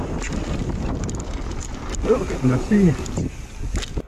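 Wind rushing over the camera microphone and the knobby tyres of a mountain bike rolling fast over a packed dirt trail, a steady rumbling noise. A brief bit of voice comes in about two to three seconds in.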